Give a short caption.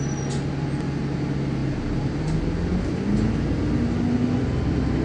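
Bus engine heard from inside the passenger cabin, running at a steady idle.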